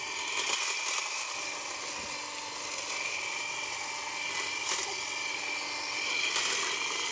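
Electric hedge trimmer running steadily as its reciprocating blade cuts through brush, with a steady whine.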